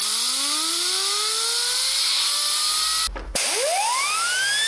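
3D-printed two-stage centrifugal compressor spinning up: a whine rising steadily in pitch over a rush of air. About three seconds in the sound breaks off briefly, then the spool-up starts again from low and the whine climbs quickly.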